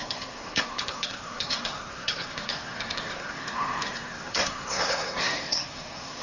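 Typing on a computer keyboard: a run of short, irregular key clicks as a password is typed in, with one louder click about four and a half seconds in, over a faint steady hum.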